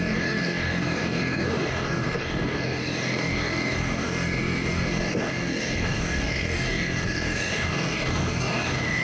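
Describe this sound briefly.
Battery-powered self-propelled snowblower running under load, its electric motor giving a steady high whine that shifts slightly in pitch as the auger churns through snow and throws it from the chute.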